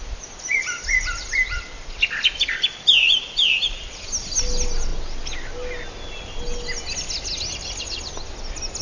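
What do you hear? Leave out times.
Several songbirds singing at once, with overlapping high trills and chirps.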